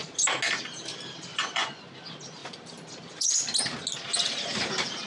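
Small caged birds chirping in short, high bursts, mixed with a few sharp clicks and knocks.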